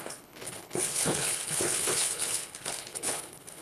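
Clear plastic packaging crinkling and rustling as it is handled inside a cardboard box. It starts about a second in and goes on for a couple of seconds.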